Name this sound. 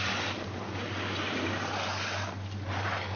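wind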